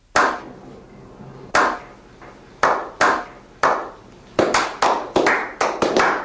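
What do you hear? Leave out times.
A slow clap.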